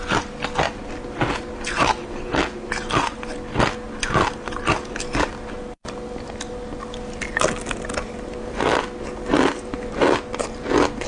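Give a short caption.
Close-miked crunching and chewing of frozen matcha shaved ice, a dense, uneven run of crisp crunches.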